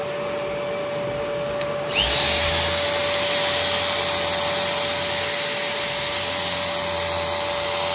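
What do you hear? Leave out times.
Kärcher carpet-cleaning machine's suction motor running with a steady whine.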